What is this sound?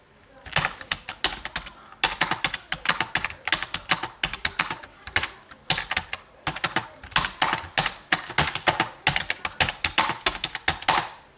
Sound effects > Objects / House appliances
Computer Keyboard Typing
Me typing on a computer keyboard. Recorded with Android mobile phone.
typing, keyboard, computer, type